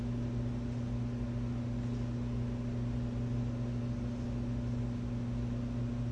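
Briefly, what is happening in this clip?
Harley-Davidson Road King's V-twin engine idling steadily.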